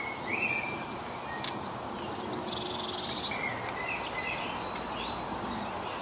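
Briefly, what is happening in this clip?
Wild birds chirping, with many short, quick notes at varied pitches throughout, over a steady background rush of outdoor noise.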